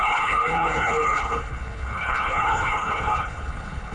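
Two long lowing calls from a large hoofed animal, each rising and then falling in pitch; the second starts about two seconds in.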